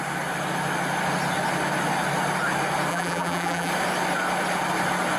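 Steady hum and noise of an idling vehicle as picked up by a police body camera, with a low drone that cuts off near the end.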